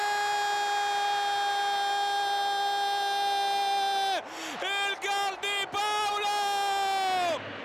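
A male Italian football commentator's goal cry: one long shouted note held at a steady pitch, breaking about four and a half seconds in into a quick run of short shouted syllables, then a last brief held note, with faint crowd noise beneath.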